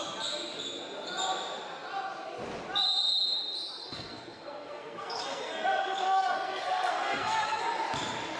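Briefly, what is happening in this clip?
Basketball game sounds echoing in a gym: a ball dribbled on the hardwood floor, brief high sneaker squeaks, and players and spectators calling out.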